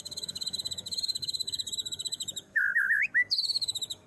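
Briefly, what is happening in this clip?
White-rumped shama (murai batu) singing.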